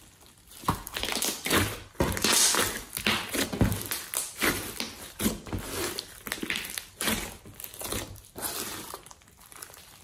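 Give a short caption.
Hands kneading, pressing and stretching glossy slime mixed with foam, glitter and clay. The slime makes sticky crackling and squishing sounds in bursts, with short quieter pauses between handfuls.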